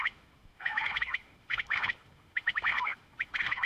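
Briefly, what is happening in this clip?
Common quail calling: rapid runs of short notes repeated over and over.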